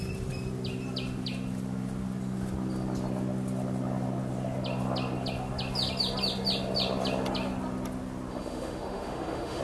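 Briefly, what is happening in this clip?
A bird gives several rapid series of short, high chirps.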